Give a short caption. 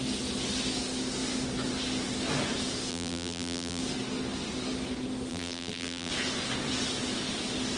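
Steady watery hiss of a soapy floor being washed, over a constant hum.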